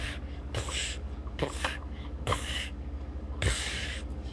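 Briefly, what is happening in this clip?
A run of short breathy hisses and huffs, about eight in all, with a few light clicks of small plastic toy figures being handled, over a steady low hum.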